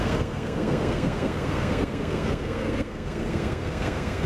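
Loud wind buffeting on the microphone of a motorcycle at steady road speed, with the Harley-Davidson Sport Glide's Milwaukee-Eight 107 V-twin engine running underneath.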